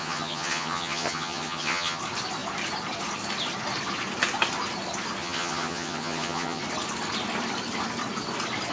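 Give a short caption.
Kittens at play with a plastic ball-track toy: scattered light clicks and rattles over a steady hiss.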